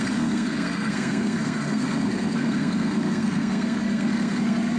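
A car engine idling steadily, then cutting off suddenly at the end.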